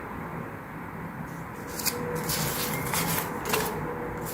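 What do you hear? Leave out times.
Paper banknotes handled and leafed through by hand: repeated crisp rustles and crackles of the notes as they are flipped, slid and laid on a table.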